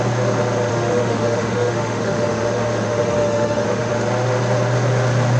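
Countertop blender motor running steadily, mixing quinoa, chia seeds, water and olive oil into a thick bread batter.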